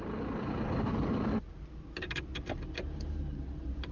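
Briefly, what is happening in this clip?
Handling noise at a car door.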